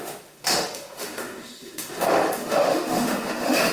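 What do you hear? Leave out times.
Dog bowl being pushed and pawed by a puppy, scraping and knocking on a tiled floor in quick irregular clatters.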